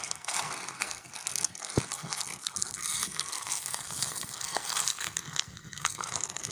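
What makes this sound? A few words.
plastic wrapper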